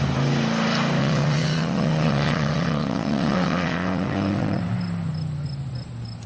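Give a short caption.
A Cobra-style roadster race car's engine working through a chicane.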